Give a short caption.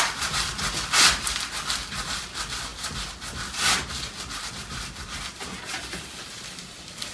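Hands rolling chopped tobacco leaf (picadura) inside a whole leaf into a short-filler cigar bunch: dry leaf rustling and rubbing, irregular.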